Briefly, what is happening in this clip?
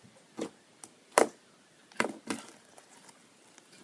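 Kinetic sand slime being squeezed, stretched and pressed on a table, giving about five sharp pops and slaps.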